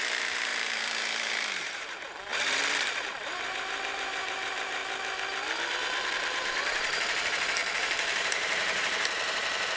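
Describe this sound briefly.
NAC 20 V cordless jigsaw running free with the blade out of the wood.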